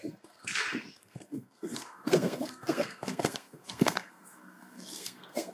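Marker pen rubbing over a cotton T-shirt in short strokes as it is signed, with the shirt's fabric rustling, and a few brief murmured words.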